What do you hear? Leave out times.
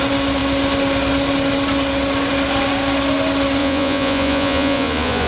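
Diesel engines of an asphalt paver and a tipper truck running during road paving.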